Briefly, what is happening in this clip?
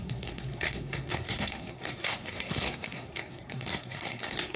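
Quick irregular clicks and rattles from handling a foil instant-coffee sachet and a metal spoon in a stainless steel mug.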